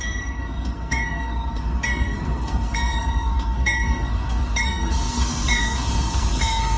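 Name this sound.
freight train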